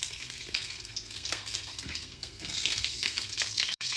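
Steamed chicken leg pieces sizzling and crackling in hot oil on a tawa griddle as they are laid down. The sizzle grows louder about two-thirds of the way in, after the second piece goes on.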